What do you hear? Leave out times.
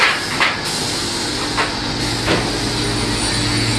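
Film-faced plywood DD saw line running: a steady electric motor hum under a noise, with scattered sharp knocks and clacks, some in quick clusters of two or three.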